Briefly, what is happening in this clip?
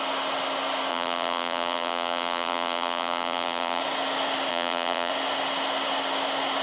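Hot air rework gun blowing a steady rush of air with a low fan hum, set to 300 °C to melt the solder under a SIM card reader on a phone motherboard.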